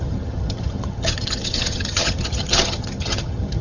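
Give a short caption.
Foil wrappers of Panini Mosaic football card packs being ripped open and crumpled, in irregular runs of crinkling tears with short pauses between.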